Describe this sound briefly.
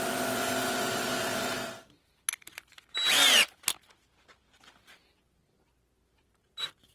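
Jet bandsaw running with a steady whine and cutting through a monkey puzzle log, louder and noisier while the blade is in the wood.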